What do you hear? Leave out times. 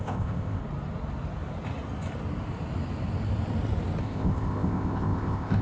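Steady rumble of riding on a motorcycle, with road and wind noise.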